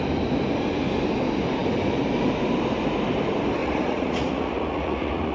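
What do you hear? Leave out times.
Berlin U-Bahn U5 train pulling out of an underground station and running past close by: a steady heavy rumble of wheels on rails with a faint high whine.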